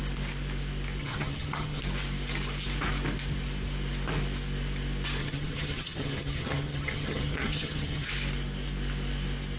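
Paper rustling and light handling noises as a stack of punched documents is turned over and shifted on a desk, with scattered soft taps, over a steady low hum.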